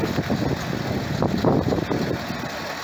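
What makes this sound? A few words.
telehandler engine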